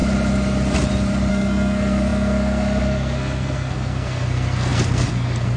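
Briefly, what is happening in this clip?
Auto-rickshaw engine running steadily on the move, with road noise.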